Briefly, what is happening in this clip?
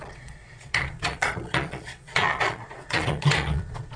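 Open-end wrench scraping and clicking on the lock nut of a washing machine's front levelling foot as the nut is tightened against the cabinet.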